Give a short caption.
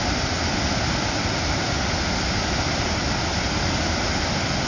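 Flood-swollen mountain stream rushing over boulders: a loud, steady roar of white water with no let-up.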